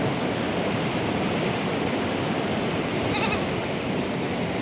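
A steady hiss of background noise, broken about three and a half seconds in by a single short livestock bleat that quavers in three quick pulses.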